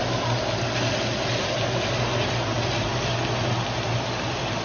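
Sliced sausage sizzling steadily in a frying pan on a gas stove, over a steady low hum.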